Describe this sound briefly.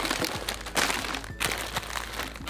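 A plastic shopping bag and snack wrappers crinkling and rustling as packaged snacks are pulled out and set down on a table, in a run of uneven rustles.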